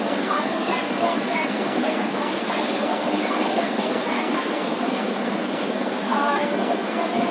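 A steady, loud noise with faint, indistinct speaking voices in it.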